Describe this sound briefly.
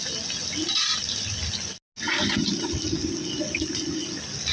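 Water hissing steadily, with scattered knocks and clinks over it.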